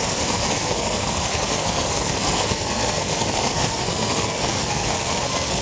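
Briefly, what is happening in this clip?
Waterfall: white water pouring and splashing over rocks close to the microphone, a loud, steady rush.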